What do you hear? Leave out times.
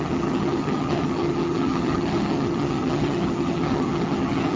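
Steady machinery noise in an engine dyno room: an even, unchanging running sound with a constant hum and no revving.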